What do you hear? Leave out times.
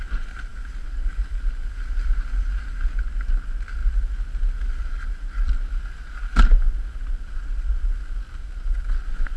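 Dog sled running along a snowy trail, heard from a camera on the sled: a steady low rumble of wind and jolting on the microphone, with a continuous high hiss.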